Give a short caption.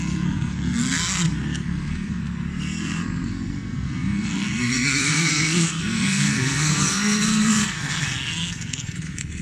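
Several motocross dirt bikes riding around a dirt track. Their engines rev up and ease off over and over, with pitches rising and falling and overlapping one another.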